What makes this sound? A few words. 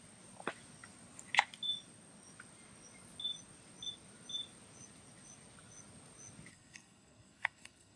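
mortar and pestle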